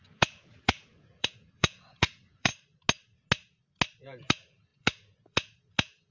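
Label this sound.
hammer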